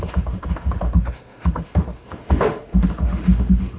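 Typing on a computer keyboard: quick, irregular runs of keystrokes with short pauses between them.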